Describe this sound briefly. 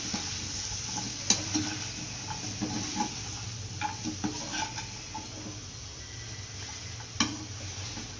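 Metal spatula stirring chunks of chicken, raw plantain and coconut in a hot non-stick pan: a steady sizzle of frying with repeated clicks and scrapes of the spatula against the pan. The sizzle gets gradually quieter.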